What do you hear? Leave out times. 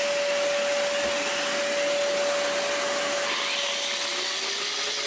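A cheap Harbor Freight angle grinder grinding concrete while a Craftsman shop vac draws through its dust shroud. The motor whine holds one steady pitch over an even hiss of air.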